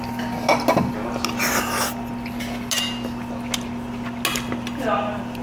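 Spoon and chopsticks clinking and scraping against bowls and dishes while eating, with a handful of sharp clinks and one longer scrape.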